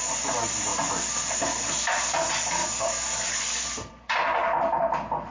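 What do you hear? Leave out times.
Kitchen tap running steadily.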